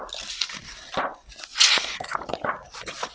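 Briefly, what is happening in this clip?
Paper pages of a paperback book being turned by hand, rustling and crackling.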